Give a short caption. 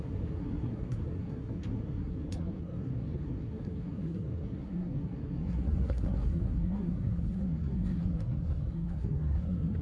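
Jet airliner cabin noise heard from a window seat: the steady rumble of the engines and airflow, with a steady low hum.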